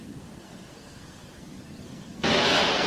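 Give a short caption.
C-17 Globemaster III jet engines.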